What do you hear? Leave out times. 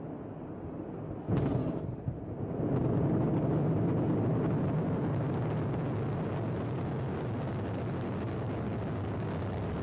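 Ariane 5 rocket lifting off, its Vulcain main engine and two solid-fuel boosters making a loud, continuous roar.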